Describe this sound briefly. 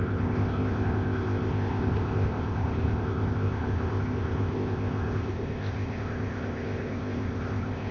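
Suzuki Address V50 scooter's 49cc fuel-injected engine idling steadily, an even hum with no revving.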